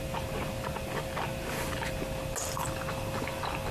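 A person chewing a mouthful of pizza, with soft wet mouth clicks and one sharper click about two and a half seconds in, over a faint steady hum.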